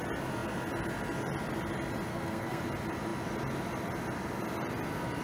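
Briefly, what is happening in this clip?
Steady mechanical drone and hiss of a protein bar production line running, with a few faint steady hums in it.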